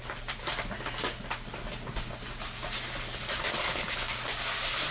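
Plastic bag of shredded mozzarella rustling and crinkling as it is handled, in short irregular crackles that are busiest about three and a half to four seconds in.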